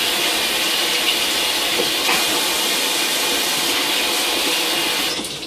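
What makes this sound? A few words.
running water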